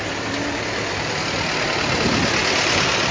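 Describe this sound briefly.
A motor vehicle running.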